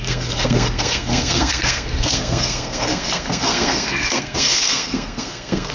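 Hands handling a cardboard shipping carton and its polystyrene foam packing: flaps folded back and foam end caps gripped, giving light rustling with scattered sharp knocks, the two sharpest near the middle and about two-thirds in.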